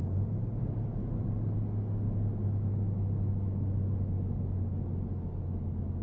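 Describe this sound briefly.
Mazda 3 MPS's turbocharged 2.3-litre four-cylinder and resonator-deleted exhaust droning steadily at a light cruise, heard inside the cabin with road rumble.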